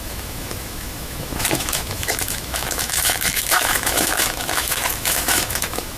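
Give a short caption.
Foil wrapper of a Topps baseball card pack crinkling and tearing as it is opened by hand, in irregular bursts of rustling.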